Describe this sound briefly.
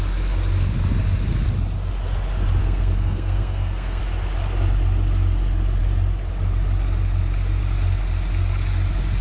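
Small outboard-powered fishing boat under way: the motor running steadily while water rushes in the wake and wind rumbles on the microphone.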